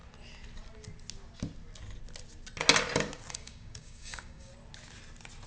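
Cardstock being handled and slid across a craft mat: paper rustling and light taps, with the loudest rustle about three seconds in.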